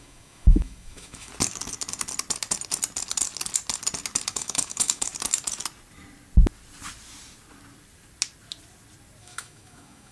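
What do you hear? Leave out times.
Hunting gear being handled to show the noises it makes: hard knocks of binoculars against a rangefinder.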